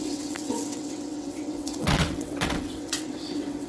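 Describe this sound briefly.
Chicken pieces sizzling in hot oil in a frying pan, a steady hiss.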